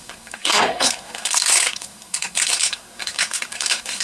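Scissors cutting open a foil blind-bag packet, and the foil crinkling as it is torn open and reached into: an irregular run of crackles and clicks, loudest in two bunches in the first two seconds.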